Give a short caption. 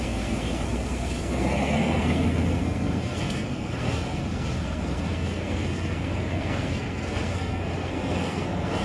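Diesel shunting locomotive running as it hauls a rake of hopper wagons slowly past.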